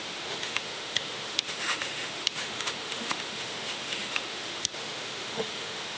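Steady hiss with scattered light clicks and taps, thickest in the first four seconds or so, from a phone being handled and adjusted while it records.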